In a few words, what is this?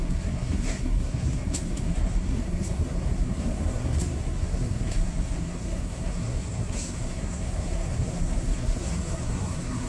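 car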